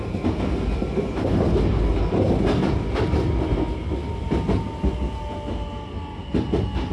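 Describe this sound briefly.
Hankyu 9000-series electric train heard from inside the car, wheels clacking over rail joints and points.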